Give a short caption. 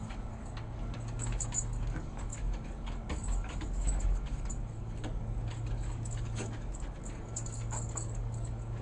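A dog's collar tags jingling and its claws clicking on wooden deck boards as it moves through its tricks, over a steady low hum.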